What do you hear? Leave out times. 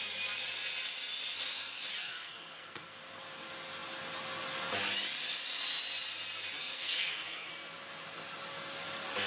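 DeWalt miter saw running and cutting through MDF, with two short dips in its sound before it winds down. A few loud knocks follow.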